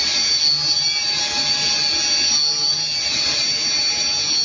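Automated PCB assembly machine running with a steady, high-pitched whine.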